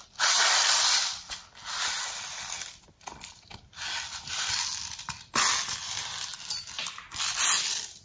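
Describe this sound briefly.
Plastic clicks and knocks as a small plastic case is opened and handled.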